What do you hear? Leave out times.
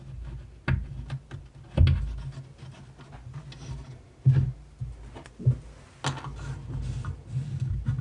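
Metal laser engraver frame being handled and shifted on a wooden spoilboard: repeated knocks, clicks and scrapes as it is set down and nudged into place over its feet.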